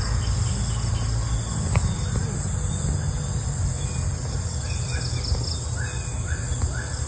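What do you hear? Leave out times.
Steady high-pitched insect chirring over a low rumble.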